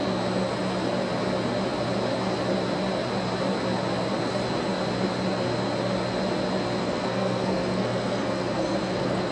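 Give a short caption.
UNISIG B500 BTA deep-hole drilling machine running, its metal tube workpiece spinning in the chuck: a loud, steady machine whir with a constant high whine over a low hum.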